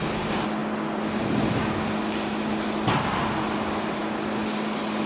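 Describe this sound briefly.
BMX bike rolling over wooden ramps, with a steady low hum underneath.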